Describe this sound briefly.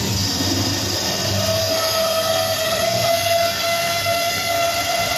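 Semi-automatic column bandsaw cutting through 27-inch ductile iron pipe: a steady running and cutting noise.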